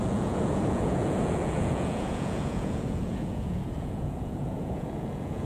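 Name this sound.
wind noise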